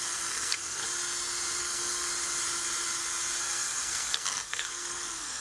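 Cordless drill running steadily as it drills out the factory rivets on a microwave magnetron's metal case, a few light clicks along the way; near the end its whine falls in pitch as the motor spins down.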